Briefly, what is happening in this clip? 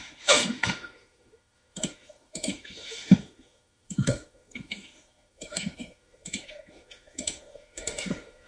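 Computer mouse clicks and keyboard key presses at an irregular pace.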